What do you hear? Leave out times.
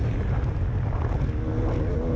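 Dirt bike engine running hard on a hill climb.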